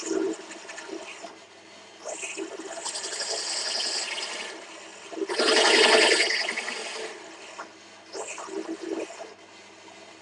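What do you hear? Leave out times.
Pedestal drill press running with a 29 mm boring tool cutting into the cast iron exhaust port outlet of an AM6 moped barrel, its scraping cut coming and going in uneven bursts as the tool is fed down.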